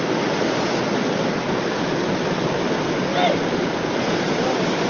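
Steady rushing of river water pouring over a low weir and churning in the white water below it. About three and a half seconds in, a brief pitched call sounds once over the water.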